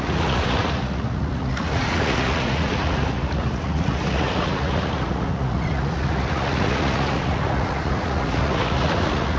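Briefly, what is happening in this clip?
Small surf waves washing up and breaking on the sandy shore.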